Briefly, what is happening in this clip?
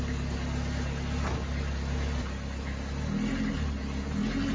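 Chevy S10 2.2-litre four-cylinder engine running through a straight-pipe exhaust, loud and unmuffled, as it drives the car under its own power.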